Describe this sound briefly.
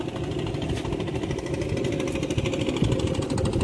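A small engine running steadily, with a rapid, even knocking beat.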